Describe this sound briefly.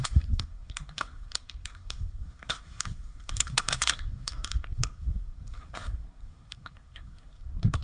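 A plastic water bottle crackles and clicks as a macaque bites and squeezes it. The sharp clicks come irregularly.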